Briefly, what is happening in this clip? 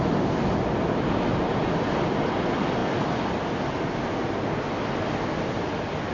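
Ocean surf.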